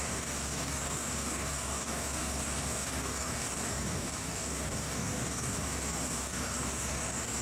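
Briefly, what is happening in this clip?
2013 Freightliner 108SD vacuum truck with its Vactor boom raised, running steadily.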